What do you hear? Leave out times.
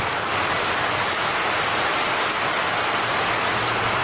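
Steady rain falling in a tropical thunderstorm.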